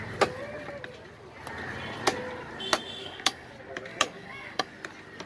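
A heavy cleaver chopping fish on a wooden log chopping block: about eight sharp chops at irregular intervals, a second or less apart, with two close together near the end.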